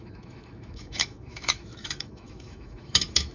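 A few small sharp clicks of a CR2450 coin-cell battery being popped out of its metal clip holder on a garage door sensor's circuit board and handled, with two clicks close together near the end.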